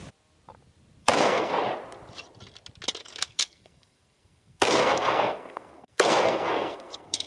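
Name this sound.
gunshot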